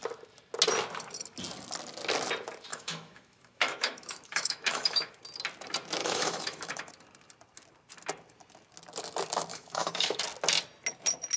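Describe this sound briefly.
Steel tie-down chain rattling and clinking in repeated bursts as it is pulled and laid out across a wooden trailer deck, with its hooks and a ratchet chain binder clanking against the links as the binder is hooked on.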